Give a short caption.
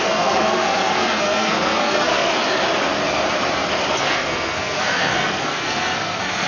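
Heavy road traffic with trucks passing, a loud steady noise throughout.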